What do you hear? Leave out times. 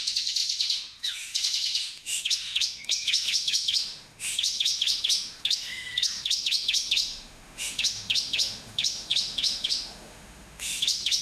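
Bar-winged prinia (ciblek) singing.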